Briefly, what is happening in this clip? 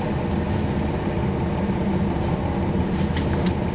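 Cabin sound of a NABI transit bus's Cummins ISL9 straight-six diesel engine running.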